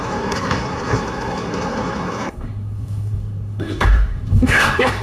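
Low background noise, then a steady low hum with a few soft thumps and a short burst of a voice, like a laugh, about four and a half seconds in.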